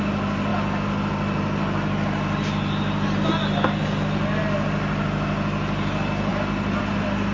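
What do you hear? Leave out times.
A steady low motor hum with indistinct voices behind it.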